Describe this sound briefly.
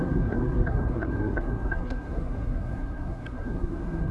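Car cabin noise: a steady low road and engine rumble.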